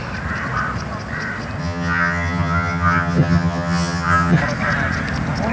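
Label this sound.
football kick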